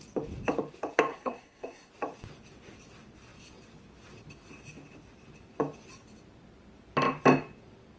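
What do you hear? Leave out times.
Soft bread dough being handled and rolled flat with a wooden rolling pin on a floured countertop: scattered light taps and clicks.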